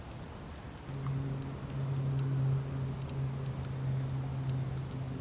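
A low, steady hum that starts suddenly about a second in and stops at the end, over faint, scattered high ticks.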